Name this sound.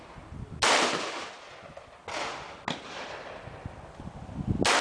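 rifle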